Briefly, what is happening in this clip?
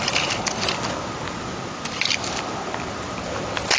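Sneakers stomping a 1:18 scale model toy car into soft dirt: its body and parts crack and snap under each stomp, with softer crunching in between.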